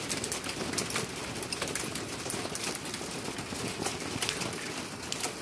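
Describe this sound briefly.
Hail pelting down, a dense rattle of small hard impacts on hard surfaces.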